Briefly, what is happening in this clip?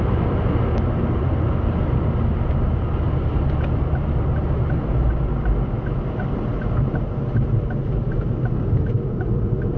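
Car engine and tyre noise heard from inside the cabin while driving: a steady low rumble.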